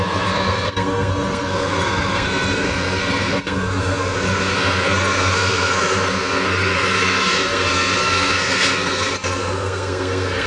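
The Garrett TPE331 turboprop engines of a Fairchild Swearingen Metro run steadily as it rolls along the runway: a low propeller drone under a high turbine whine. The sound dips out briefly a few times.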